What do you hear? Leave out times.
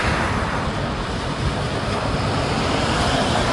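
Steady rushing noise of a wet night-street ambience, like tyres hissing on wet road.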